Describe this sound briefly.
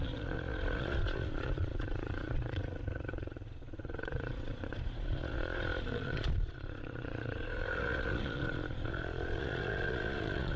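Quad bike (ATV) engine running and revving up and down as it is ridden over a rough dirt track, with wind and jolts buffeting the microphone.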